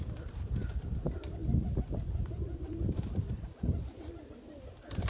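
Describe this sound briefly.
Flock of domestic pigeons cooing, a low warbling murmur.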